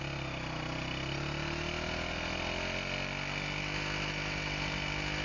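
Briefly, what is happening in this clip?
Honda CG 125's single-cylinder four-stroke engine running.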